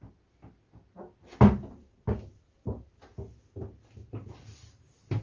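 Footsteps and knocks inside a catamaran's hull cabin: an irregular run of short thumps, about two a second, the loudest about one and a half seconds in.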